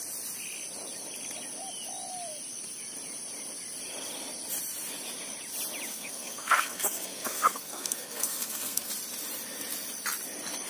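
Footsteps and rustling through grass and dry stubble, starting about six and a half seconds in and running on unevenly. A single short bird call sounds faintly about one and a half seconds in.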